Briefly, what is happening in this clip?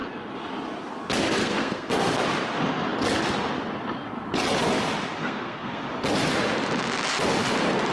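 Aerial firework shells bursting one after another at a fireworks display: dozens of sharp bangs at irregular spacing, over a continuous crackling rumble of burning stars.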